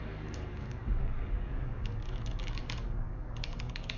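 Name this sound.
computer keyboard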